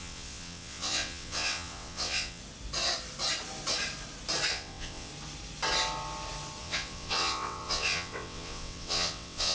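A metal cooking utensil scraping and knocking against a pan in regular strokes, about two a second, each stroke ringing briefly, while food sizzles in the hot pan.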